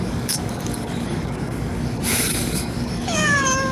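A domestic cat meowing once near the end, a single call that falls slightly in pitch.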